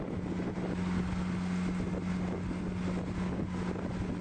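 A boat's engine running with a steady low hum, a little stronger from about a second in, under a constant rush of wind and water.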